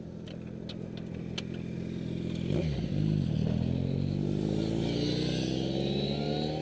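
Distant motorcycle engine accelerating on the track, its pitch climbing steadily from about two and a half seconds in. It follows a few light clicks and a single sharp knock close by.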